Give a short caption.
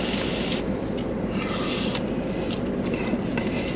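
Steady low hum of a car's engine idling and its fan blowing, heard inside the cabin.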